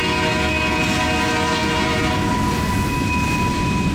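Freight locomotive's air horn sounding one long chord, cutting off near the end, over the steady rumble of the passing train.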